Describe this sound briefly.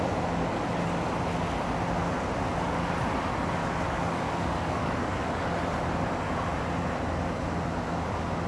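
Heavy diesel paving machinery running steadily with a low, even hum.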